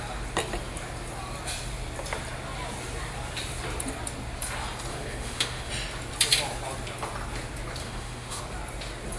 萬華夜市, Wanhua District, Taipei City - in the restaurant